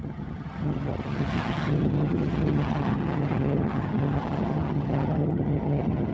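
Jet airliner's engines as it passes close by, the roar building over the first two seconds, then holding loud and steady, with wind buffeting the microphone.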